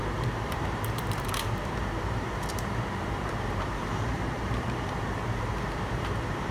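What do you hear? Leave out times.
Plastic packaging being handled.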